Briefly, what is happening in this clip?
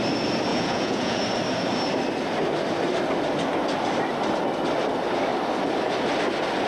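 British Rail Class 56 diesel locomotive, with its Ruston V16 engine, hauling a freight train.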